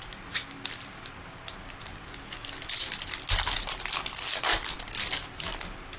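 Foil wrapper of a trading-card pack crinkling as it is handled and torn open by hand, irregular and crackly, loudest in a flurry of crinkles a little past the middle.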